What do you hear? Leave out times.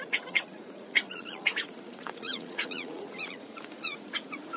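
Birds chirping with many short calls, over the rustle and crackle of dry weeds and dead leaves being pulled up by hand.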